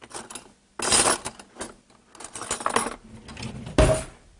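Metal kitchenware clattering and clinking: utensils and a metal container knocked against stainless cookware in uneven rattles, with a sharp clank about four seconds in.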